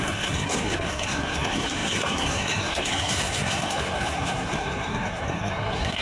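Engine of heavy construction machinery running steadily at idle, with indistinct voices of workers and a sharp knock about one and a half seconds in.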